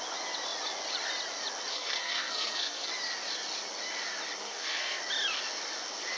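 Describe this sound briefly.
Common terns calling at their nesting colony: many short, high calls over a steady hiss.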